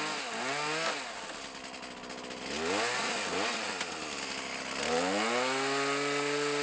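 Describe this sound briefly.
Husqvarna 445 two-stroke chainsaw cutting through tree limbs, revved up again and again.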